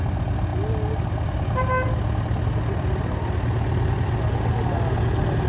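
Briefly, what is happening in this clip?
Several vintage tractor engines running as a slow procession drives past, a steady low rumble.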